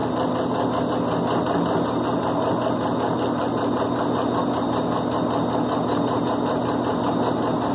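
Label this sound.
sewing machine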